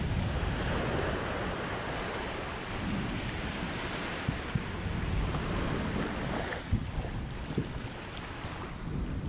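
Volcano erupting: a steady rumbling rush of noise, heaviest in the low end, with a few sharp cracks in the second half.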